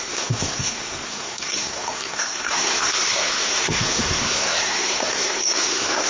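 Water dripping, trickling and lapping around a sea kayak in a sea cave: scattered drips and small splashes, with a couple of soft knocks.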